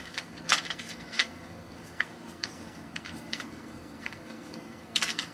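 Magnetic shape-shifting fidget cube being turned and refolded in the hands: its segments give irregular light clicks and taps as they snap together and come apart, loudest about half a second in and in a quick cluster near the end.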